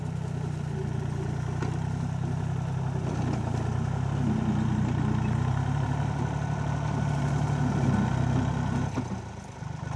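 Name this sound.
tractor engine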